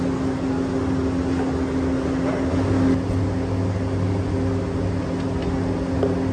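Steady hum of a running electric motor, holding one pitch, with two light clicks about a second apart near the end.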